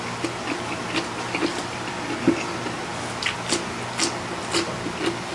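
Close-miked eating sounds: wet chewing and mouth smacks of spicy instant noodles, with scattered short clicks and a few crisp bites.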